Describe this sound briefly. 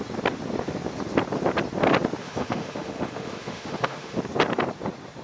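Wind buffeting an outdoor microphone in uneven gusts.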